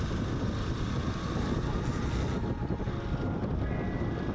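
Hero XPulse 200's single-cylinder engine running steadily at low road speed, with wind rushing over the action-camera microphone.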